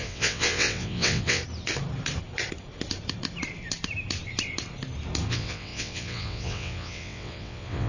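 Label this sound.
side cutters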